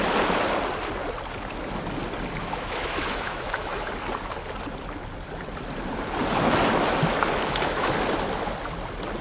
Ajia Rumeli, Crete, sea shore - waves splashing on a rocky sea shore of Libyan sea